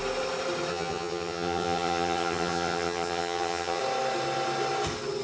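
Milling machine spindle running as it drills into a small metal gear held in a vise: a steady motor sound, with a thin higher whine through the middle and one sharp knock about five seconds in.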